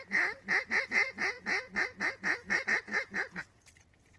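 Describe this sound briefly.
Duck call blown in mallard hen quacks.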